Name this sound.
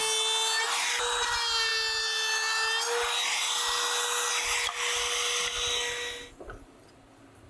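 power tool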